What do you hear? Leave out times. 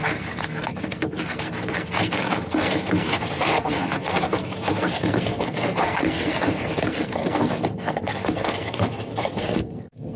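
Rubber suede eraser scrubbed back and forth over a suede handbag, a dry-cleaning step that lifts dirt from the nap.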